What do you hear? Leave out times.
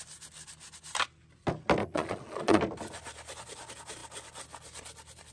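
Stiff plastic-bristle brush scrubbing wet plastic chainsaw covers in rapid back-and-forth strokes.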